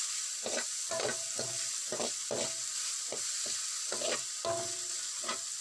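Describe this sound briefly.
Metal spoon scraping and clinking against a pan while stirring chopped onion, tomato and green chillies frying in oil, over a steady sizzle; the tomato is being cooked until soft.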